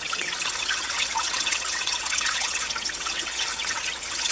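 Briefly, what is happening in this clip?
Mountain valley stream flowing: a steady rush of water with many small splashes and trickles throughout.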